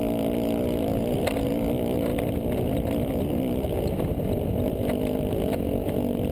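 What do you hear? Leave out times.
Dirt bike engine running hard under way, its pitch rising and falling as the rider works the throttle over the sandy track.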